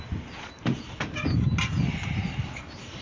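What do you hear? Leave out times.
A scattered series of sharp clicks and knocks, about five in all and the last one the loudest, over a low uneven rumble of handling or movement.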